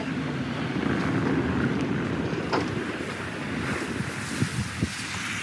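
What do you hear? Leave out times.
Pickup truck towing a car trailer loaded with a car, pulling away over a snowy driveway.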